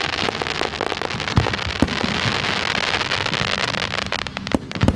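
Aerial fireworks: a dense crackling hiss full of rapid pops, which dies away about four and a half seconds in. Louder bangs come about two seconds in and again near the end.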